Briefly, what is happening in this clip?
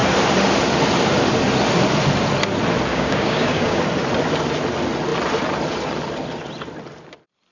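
Motorboat under way: a steady rush of wind on the microphone and water against the hull over a low engine drone.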